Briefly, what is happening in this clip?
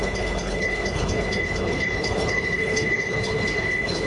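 Freight train of flatcars loaded with truck trailers rolling past close by: a steady rumble of wheels on rail.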